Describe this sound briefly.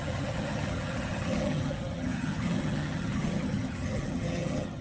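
Show cars driving slowly past: a first-generation Camaro SS's V8 rolling by.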